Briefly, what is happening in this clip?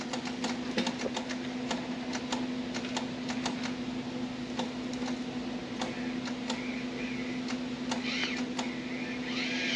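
A steady hum in a workshop.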